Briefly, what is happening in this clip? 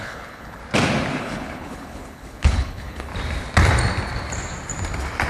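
A football being kicked and struck against a hard gym floor: about half a dozen sharp thumps that echo around the sports hall.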